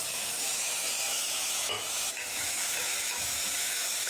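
Sliced tomatoes hitting hot oil and sautéed shallots in a pressure cooker, setting off a sudden loud, steady sizzle of frying. The mix is stirred with a wooden spatula, which knocks against the pan a couple of times about two seconds in.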